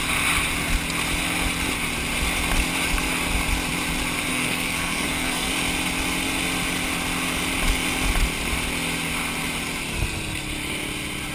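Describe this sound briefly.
Quad bike engine running under steady throttle on a rocky dirt trail.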